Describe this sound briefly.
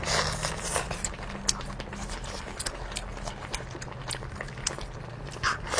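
Close-up mouth sounds of eating lobster meat dipped in sauce: steady chewing with many small wet clicks and smacks.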